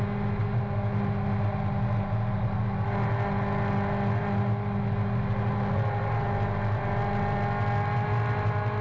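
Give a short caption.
Toyota race car's engine pulling hard at high revs, heard from inside the cabin.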